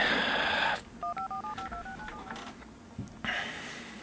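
Phone keypad touch-tone (DTMF) beeps: a quick run of about ten two-tone beeps, roughly seven a second, as a number is dialed. A second of hiss comes just before them, and a fainter hiss near the end.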